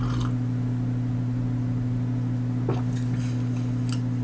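Steady low background hum, with a faint sip of tea from a mug at the start and a few faint mouth clicks about three seconds in as the tea is tasted.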